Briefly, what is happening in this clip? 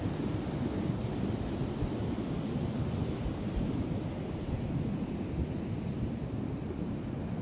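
Flash-flood water rushing down a stony riverbed, a loud, deep, steady rush that doesn't let up.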